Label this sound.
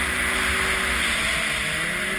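snowmobile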